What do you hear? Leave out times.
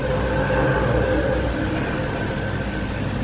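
A quiet, steady mechanical hum with a few fixed tones, swelling and easing slightly in level a few times.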